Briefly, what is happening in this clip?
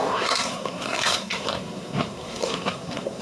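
Crunching and chewing of the Paqui One Chip Challenge tortilla chip.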